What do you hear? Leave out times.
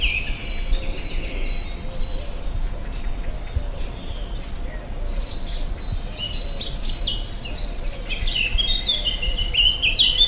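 Many birds chirping and singing, short high calls overlapping one another, over a faint low rumble.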